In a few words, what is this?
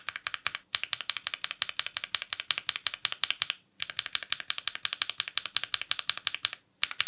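keyboard switch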